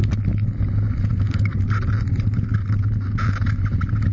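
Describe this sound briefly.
Mountain bike riding down a gravel and dirt trail: a steady low rumble of knobbly tyres rolling over the ground, with frequent small clicks and rattles from the bike over rough stones.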